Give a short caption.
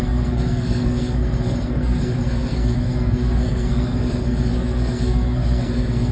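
A machine running steadily: a low, even hum with a constant drone.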